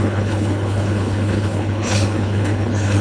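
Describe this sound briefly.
A steady mechanical hum from a fan or motor, with three short runs of rapid sharp clicking.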